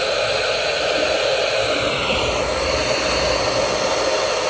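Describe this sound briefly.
Steady hiss with no distinct knocks or clicks.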